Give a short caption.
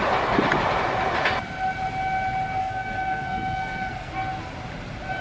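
Passenger coaches of an Indian Railways express behind a WAP-7 electric locomotive running across a steel girder bridge.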